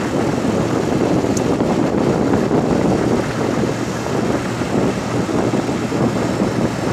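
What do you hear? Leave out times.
Strong wind rushing and buffeting over the microphone of a moving vehicle, with its engine running underneath.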